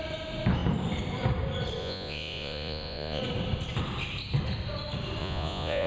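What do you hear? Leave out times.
Basketball bouncing on a hardwood gym floor during play, mixed with the players' and spectators' voices and shouts echoing in the hall.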